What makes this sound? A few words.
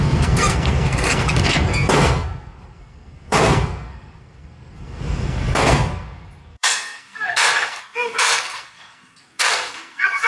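gunshot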